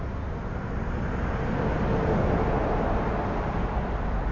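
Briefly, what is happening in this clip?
Roadside traffic noise: a steady rumble of vehicles and engines, swelling a few times.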